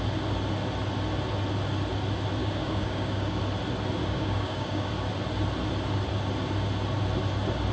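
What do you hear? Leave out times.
Steady machine hum with an even hiss over it, like a fan running, unchanging throughout.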